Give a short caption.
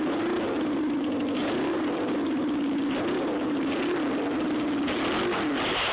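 1975 Honda CB750's air-cooled inline-four engine running soon after a cold start.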